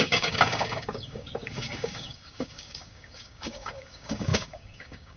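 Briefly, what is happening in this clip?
Chickens clucking faintly, with a few short sudden sounds scattered through.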